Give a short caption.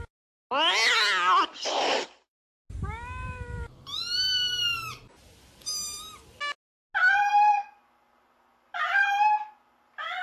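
Domestic cats meowing over and over: about a dozen high, arching meows.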